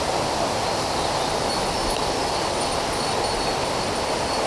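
Steady rush of a mountain headwater stream running over boulders, high with rainy-season water, with one faint click about two seconds in.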